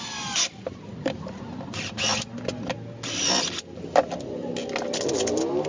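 Cordless drill driving a screw into wood, its whine falling in pitch under load for about a second and stopping sharply. Then come small clicks and rattles of screws handled in a plastic box, and near the end a softer whirr that dips and rises in pitch.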